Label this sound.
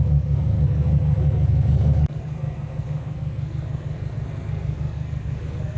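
car engine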